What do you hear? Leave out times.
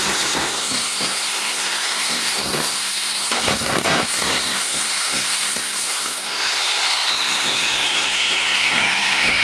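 A steady high-pitched mechanical whine over a hiss.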